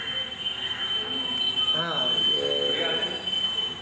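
A steady, high-pitched single tone held for nearly four seconds, with people's voices beneath it.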